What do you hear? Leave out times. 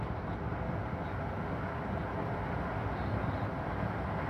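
Electric locomotive heard from inside its cab while running: a steady rumble of wheels and running gear on the rails.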